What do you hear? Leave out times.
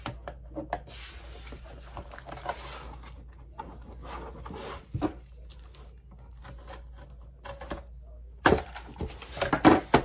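Clear plastic wrap being torn and crinkled as it is peeled off a hard plastic laptop case.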